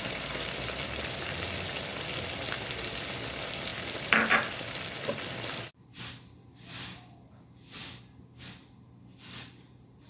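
Asam rebus broth at a rolling boil in a nonstick pan: a steady bubbling hiss with a short clink about three and a half seconds in. The sound cuts off about five and a half seconds in, leaving a quiet track with faint soft puffs of noise about once a second.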